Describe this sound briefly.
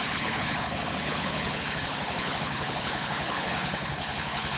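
Large sawmill band saw running and ripping lengthwise through a big log as it is fed along the saw table, a steady machine drone with a motor hum underneath.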